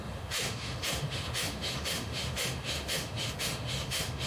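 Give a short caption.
A man doing bhastrika/kapalabhati pranayama.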